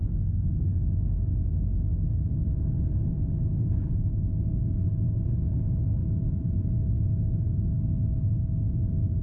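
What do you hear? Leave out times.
Cabin noise inside a Boeing 777-300ER: the steady low rumble of the jet engines and airflow.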